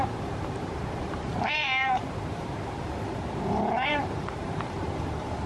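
Domestic cat meowing three times, about two seconds apart, each a short call that bends in pitch; the third is fainter.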